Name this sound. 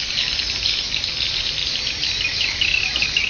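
insects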